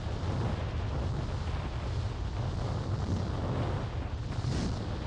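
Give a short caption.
Wind buffeting the microphone with a steady heavy rumble while windfoiling across the water, over a hiss of rushing water with a few brief brighter splashes.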